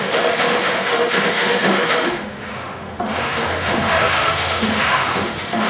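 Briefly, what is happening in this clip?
Surform rasp worked by hand along the edge of a wooden Greenland kayak paddle blank: about a dozen short rasping strokes.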